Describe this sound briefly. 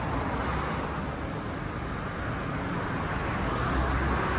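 Street traffic noise.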